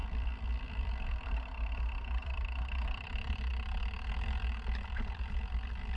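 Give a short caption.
Mountain bike rolling fast down a dirt singletrack, heard from an action camera on the rider: a steady low wind rumble on the microphone over the rattle and tyre noise of the bike on the ground.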